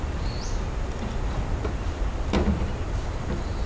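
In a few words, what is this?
outdoor ambience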